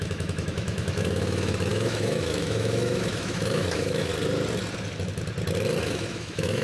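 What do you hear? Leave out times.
Can-Am ATV engine revving up and down unevenly as the quad churns through a muddy creek, with water splashing around the wheels.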